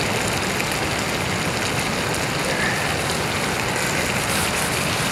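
Steak and onions sizzling in a skillet on a canister gas stove, the burner just turned down a little: a steady frying hiss, with a few spits of grease near the end.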